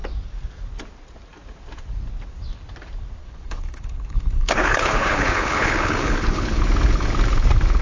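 Classic Mini's A-series four-cylinder engine being started. It catches suddenly about halfway through and then runs steadily and loudly.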